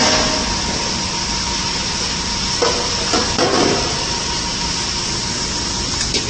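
A few light knocks and clinks of stainless steel bowls as seasoning is tipped from one onto raw beef in the other, clustered about two and a half to three and a half seconds in, over a steady background hiss and hum.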